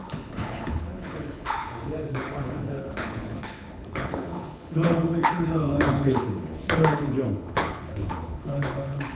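Footsteps walking at a steady pace across hard floors, with indistinct voices talking in the background, loudest about halfway through.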